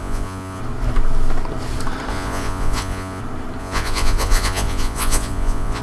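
Typing on a computer keyboard: scattered keystrokes, then a quick run of clicks about three and a half seconds in as a file name is typed.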